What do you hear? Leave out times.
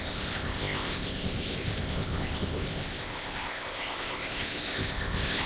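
Freight train rolling past.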